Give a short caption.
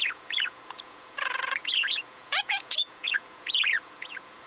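Budgerigar chattering: a rapid stream of short chirps, clicks and warbles, mixed with mimicked human phrases such as "I love you".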